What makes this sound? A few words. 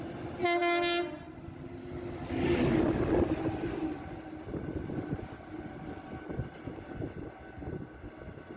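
track machine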